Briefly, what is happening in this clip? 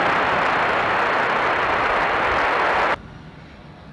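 Air traffic control radio static: a steady rush of hiss with no voice on the channel, switching on and off abruptly.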